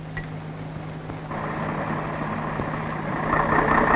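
Scania-Vabis LA82 army truck's direct-injection diesel engine running, growing louder about one and a half seconds in and again near the end.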